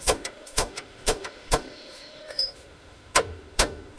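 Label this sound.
hammer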